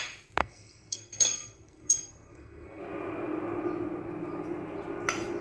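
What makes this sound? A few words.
engine valve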